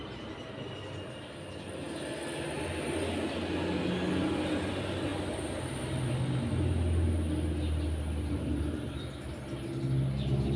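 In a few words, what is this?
engine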